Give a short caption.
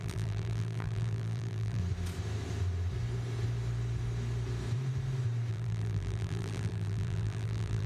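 Glassblower's bench torch burning with a steady low rumble and a hiss over it.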